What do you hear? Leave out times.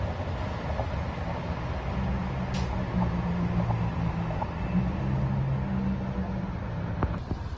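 Traffic noise on a wet street: a steady hiss of tyres and wind.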